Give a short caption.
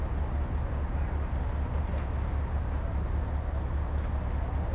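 Diesel engines of heavy equipment running steadily, a deep, even low rumble.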